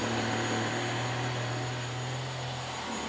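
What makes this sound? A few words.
vacuum cleaner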